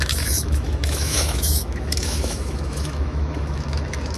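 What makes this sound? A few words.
spray paint can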